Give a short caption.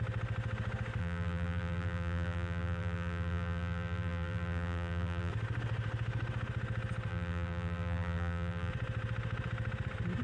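Husqvarna Svartpilen 401's single-cylinder engine running at a steady, even engine speed, its rapid firing pulses unbroken and without revving.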